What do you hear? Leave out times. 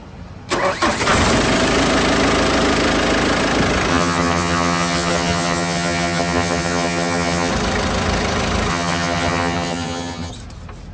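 Pickup truck's diesel engine started on a newly fitted 12V LiFePO4 lithium battery.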